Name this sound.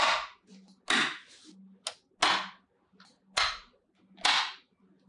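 magnetic balls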